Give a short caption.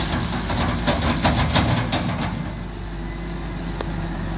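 Valtra T174e tractor's six-cylinder diesel engine running steadily under load as the front loader works a gravel pile.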